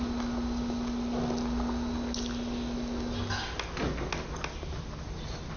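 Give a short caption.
A person chewing raw vegetables, faint, with small crunching clicks scattered throughout.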